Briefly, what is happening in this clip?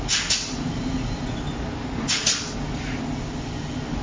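Pneumatic clip gun firing, clipping galvanized wire cage panels together.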